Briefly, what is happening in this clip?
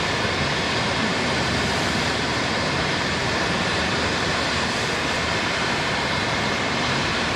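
Twin turbine engines of a Eurocopter EC135-type rescue helicopter running during start-up on the pad: a steady turbine whine over a loud hiss, with rotor noise.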